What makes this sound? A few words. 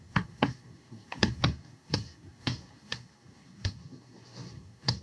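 writing on board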